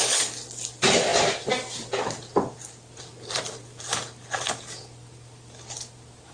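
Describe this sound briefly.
Close-miked eating noises: food and its paper wrapper being handled, with crinkling, crunching bites and chewing in irregular short bursts.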